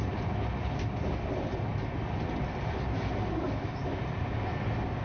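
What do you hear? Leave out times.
Inside a passenger coach of the Gatimaan Express running at about 150 km/h: a steady, loud rumble and rattle of wheels on track.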